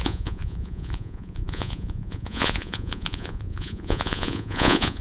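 Trading-card pack wrappers crinkling and tearing as the packs are ripped open and handled, a run of sharp crackles that grows louder and denser toward the end.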